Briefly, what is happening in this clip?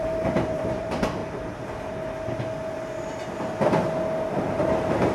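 Odakyu 8000 series electric train (car 8109, field-chopper control) running at speed on jointed rail. The wheels click over rail joints at uneven intervals, over a steady whine and a rumble.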